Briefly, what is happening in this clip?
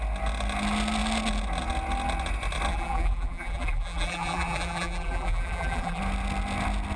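Caterham 7 race car's engine heard from onboard at racing speed.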